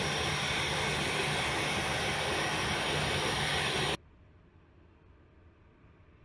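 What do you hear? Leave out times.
Boeing 737-800's CFM56-7B jet engines running at taxi power close by, a loud steady rush with a thin high whine.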